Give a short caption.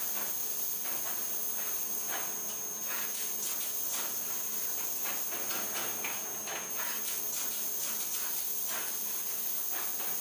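Steady machine hum and hiss with a constant high whine from a semi-automatic screen-printing machine, with frequent small irregular clicks and knocks as a board is handled on its print bed.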